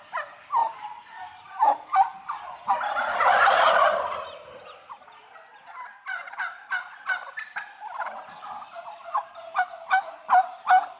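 Turkey gobbling: a continual run of short, falling, yelping calls, with a brief rustling noise about three and a half seconds in.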